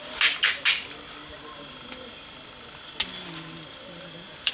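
Sharp dry clacks of sticks knocked together: three quick ones about half a second apart, then a single clack about three seconds in and another near the end.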